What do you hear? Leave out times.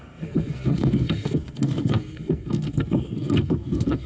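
Dense, irregular clicking, knocking and rattling of a hand working inside the Mini Cooper's plastic boot trim opening, loosening the tail light's fastening.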